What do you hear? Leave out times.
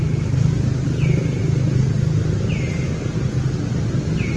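Steady low rumble of distant vehicle traffic.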